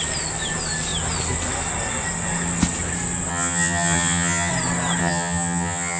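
A rooster crowing faintly over a steady high drone of insects, with a few short falling bird chirps near the start and a single sharp click about two and a half seconds in.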